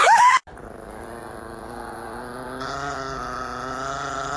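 Chihuahua snarling briefly at the start, cut off abruptly, then a chihuahua growling steadily at one low pitch for about four seconds, getting gradually louder.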